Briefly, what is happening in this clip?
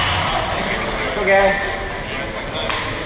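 Badminton rackets striking the shuttlecock in a doubles rally in a large gym hall.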